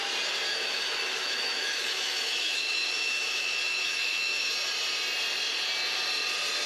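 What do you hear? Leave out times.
Evolution S355CPS chop saw running at full speed with a steady high whine as its carbide-tipped blade is pulled down through 2x1 steel box section.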